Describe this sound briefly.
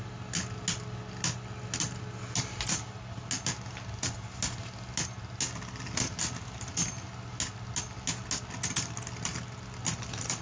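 Two Beyblade Burst tops, Cyclops C4 and Nightmare Longinus, launched into a plastic stadium.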